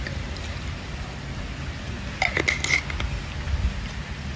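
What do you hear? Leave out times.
Acetone pump dispenser pressed with a cotton pad.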